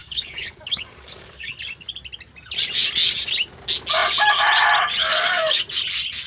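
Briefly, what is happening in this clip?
A flock of budgerigars chattering and warbling in an aviary.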